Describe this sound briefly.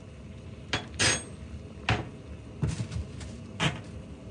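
Water bubbling at a rolling boil in a copper saucepan.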